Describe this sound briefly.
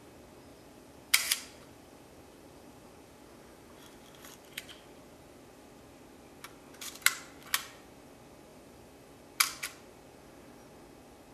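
Flash Kodamatic leaf shutter of a Kodak Reflex II twin-lens reflex camera being cocked and released by hand.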